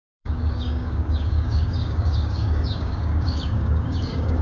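Outdoor ambience of small birds chirping, many short quick calls, over a low steady rumble. It cuts in abruptly about half a second in, after silence.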